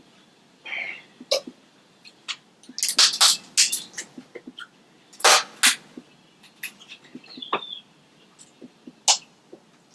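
King crab leg shell being cracked and snapped apart by hand: a run of sharp cracks about three seconds in, the loudest pair about five and a half seconds in, and a last single crack near the end, with soft shell rustling between.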